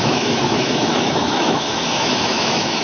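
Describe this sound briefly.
Pressure washer jet hissing against a car's wheel and wheel arch.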